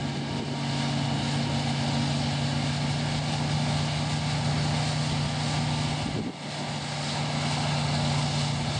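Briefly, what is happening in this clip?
New Holland CX8040 combine harvester running steadily while harvesting wheat: a constant low diesel engine hum under the rushing noise of its threshing machinery.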